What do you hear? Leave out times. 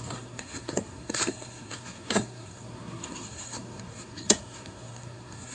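Tarot cards being handled and laid down one by one, giving quiet, irregular light clicks and taps.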